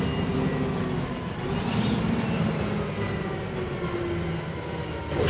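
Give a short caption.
Mercedes-Benz O345 Conecto city bus's diesel engine and Voith automatic transmission heard from inside the cabin while driving, the engine note rising and falling.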